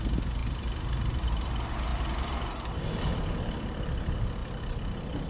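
Steady, fluctuating low rumble of wind and road noise on a bike-mounted camera's microphone while riding along a street, with car traffic close by.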